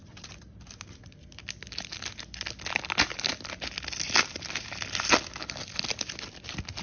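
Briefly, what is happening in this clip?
A sealed plastic trading-card pack being torn open by hand.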